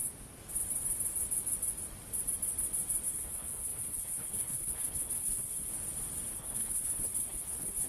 Soundscapes > Nature
Subject : Ambience recording of Gergueil, at the start of "Brame" season (Stags shouting). My uncle saw some that boars digged a fair bit around fields and so I was trying to record that. Date YMD : 2025 September 09 19h53 Location : Gergueil 21410 Bourgogne-Franche-Comté Côte-d'Or France. GPS = 47.23784608300959, 4.822730587340072 Facing NW. Hardware : Zoom H2n with a sock as a windcover. Held up in a tree using a Smallrig magic arm. Weather : Processing : Decoded the RAW MS, removing 1 gain on side channels. Trimmed and normalised in Audacity. Notes : That night, I recorded with 4 microphones around the village.